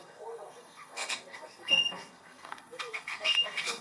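Rainbow lorikeets screeching: short, harsh calls about a second in, a louder one about two seconds in, and a cluster near the end, some with a thin high whistle in them.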